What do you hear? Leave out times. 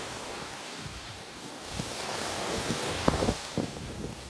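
Ocean surf breaking and washing up a sandy beach, a steady rush that swells and eases, with wind buffeting the microphone in low thumps.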